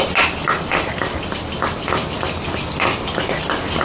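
Ratchet wrench clicking unevenly, about three to four sharp metallic clicks a second, as it turns a pivot bolt on a mountain bike's rear-shock linkage.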